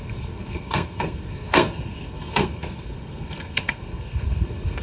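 Handling noises from a new Red Max GZ360 35cc rear-handle chainsaw on a metal work table: about half a dozen sharp clicks and knocks, the loudest a little under two seconds in.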